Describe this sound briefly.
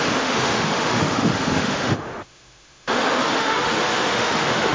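Steady wind blowing across the microphone on an open ship deck, a constant rushing noise.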